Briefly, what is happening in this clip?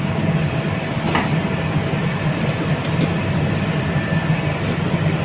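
Steady rumbling workshop background noise with a faint constant tone, and a few light clicks as the starter's wiring is handled.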